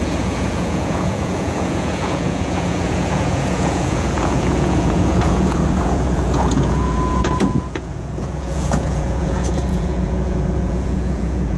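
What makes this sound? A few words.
truck engine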